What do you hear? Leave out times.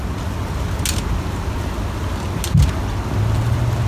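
Small wire cutters snipping at a thin wire to strip its insulation.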